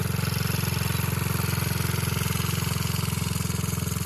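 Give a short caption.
Taotao Pony50's 50cc four-stroke scooter engine (139QMB, GY6-type) running steadily and loud, growing slightly louder as it goes.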